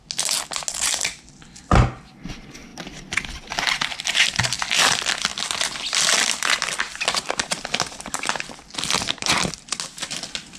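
Trading-card pack wrapper crinkling and tearing as it is opened by gloved hands and the cards are pulled out, in many irregular rustles. A single thump about one and a half seconds in.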